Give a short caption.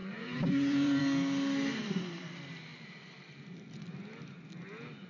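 Polaris Pro RMK snowmobile's two-stroke engine revving under throttle through deep snow: three long pulls where the pitch climbs, holds high and drops back, with several quick blips in between.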